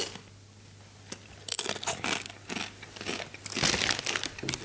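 Doritos tortilla chips crunching as they are bitten and chewed, with the chip bag crinkling as a hand reaches into it. The crunching comes in irregular bursts starting about one and a half seconds in.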